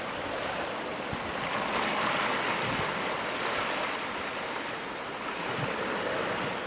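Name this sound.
sea waves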